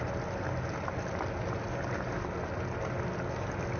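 Fish simmering in oyster-sauce and chilli-ketchup gravy in a pan: a steady soft bubbling with faint small pops.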